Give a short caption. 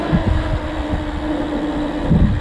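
Wind buffeting a microphone carried on a moving bicycle, in irregular low gusts over a steady hum.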